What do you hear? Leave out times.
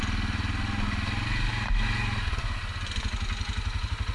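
Quad bike engine running at low speed as it crawls over rocky ground.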